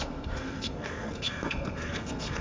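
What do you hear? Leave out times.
Tennis ball struck by racquets in a baseline rally on a hard court.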